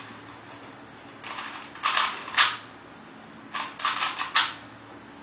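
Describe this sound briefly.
Rubik's cube being twisted quickly by hand: runs of sharp plastic clacks in several bursts, with short pauses between the bursts.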